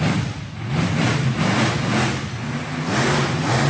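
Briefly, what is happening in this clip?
Monster truck engine revving hard in repeated surges and easing off between them, heard inside a large metal-roofed arena.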